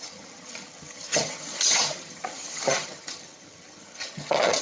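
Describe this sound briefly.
Two cats play-fighting on a wooden floor.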